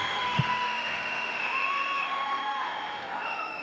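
Concert audience applauding, with several long high-pitched calls from the crowd above the clapping; it eases off a little toward the end.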